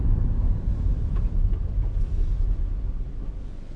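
Cabin noise of a 2019 Toyota Corolla LE on the move: a steady low rumble of road and engine noise that grows gradually quieter toward the end.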